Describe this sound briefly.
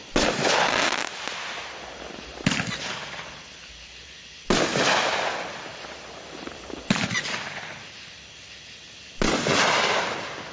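Consumer multi-shot fireworks cake ('Fight Fire With Fire', 8 shots, shooting flaming balls) firing shot after shot.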